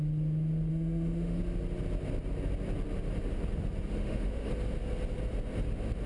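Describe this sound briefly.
Nissan 300ZX (Z32) twin-turbo V6 under hard driving, heard from inside the cabin.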